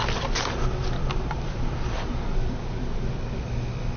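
A few light clicks and taps of a VEPR AK rifle being handled and turned over, the sharpest about half a second in, over a steady high insect drone.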